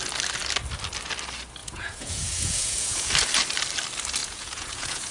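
Plastic zip-lock bags crinkling and rustling as marinated chicken thighs are pulled out by hand, with a sizzle from chicken cooking on the charcoal grill.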